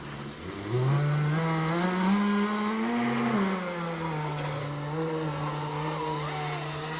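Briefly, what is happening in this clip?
Electric motor and propeller whine of a small RC aircraft in flight.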